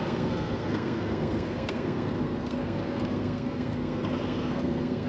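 Steady mechanical hum with a constant low drone, like an engine or machinery running.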